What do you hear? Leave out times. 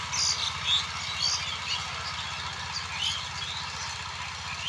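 Birds chirping: many short, quick high calls scattered throughout, over a faint steady low hum.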